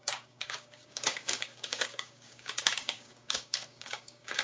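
Crinkling and crackling of a small plastic food pouch being handled and opened, in quick irregular clicks.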